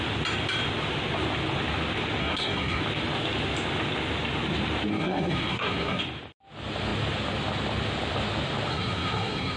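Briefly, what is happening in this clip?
Stuffed dough potli bundles deep-frying in hot oil in a stainless steel pot, a steady sizzle.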